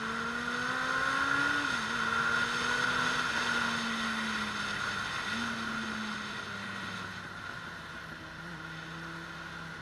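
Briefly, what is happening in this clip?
Suzuki Bandit 600S inline-four engine under way, its pitch climbing with the throttle and dropping suddenly at gear changes, under a steady rush of wind.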